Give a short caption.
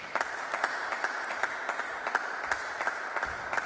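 Table tennis rally: the celluloid ball clicking off bats and the table in quick alternation, echoing in a large hall. After a short lull come a few sharp louder impacts.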